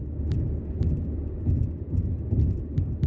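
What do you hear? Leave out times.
Car driving on a rural road, heard from inside the cabin: a steady low rumble of engine and tyres on the pavement, with scattered small clicks through it.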